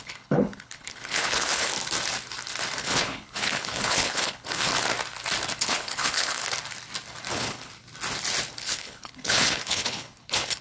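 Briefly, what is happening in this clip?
Thin clear plastic bag crinkling and rustling as a folded T-shirt is worked out of it by hand, in an uneven run of crackles with a few louder ones.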